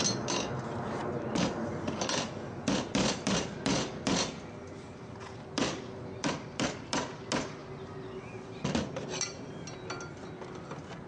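Claw hammer tapping the corners of a wooden canvas stretcher-bar frame: sharp knocks in quick runs of several taps with short pauses between, knocking the frame's joints into square.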